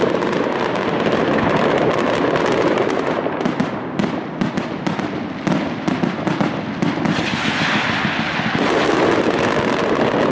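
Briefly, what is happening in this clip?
Aerial mascletà fireworks by Pirotecnia Valenciana: a dense, unbroken barrage of firecracker bangs and crackle bursting overhead in daylight.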